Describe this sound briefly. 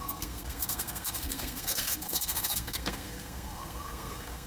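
Scattered small clicks, taps and rustles of hands handling foamboard and cardboard parts.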